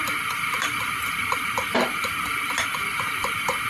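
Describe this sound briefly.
A fork beating eggs in a ceramic bowl: a faint run of quick, light clicks as the tines strike the bowl.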